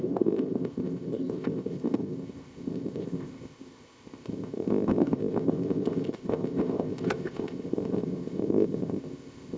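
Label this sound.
explosion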